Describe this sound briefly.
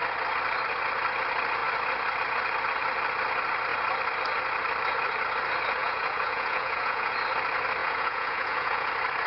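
Peterbilt truck's diesel engine idling steadily.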